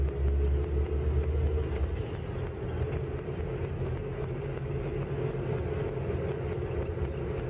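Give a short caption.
Car driving at low speed: steady engine hum and tyre rumble on asphalt.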